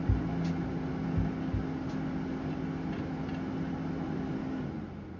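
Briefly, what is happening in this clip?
A steady mechanical hum with a held tone and a few light knocks.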